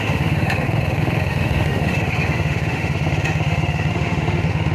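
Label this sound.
motorcycle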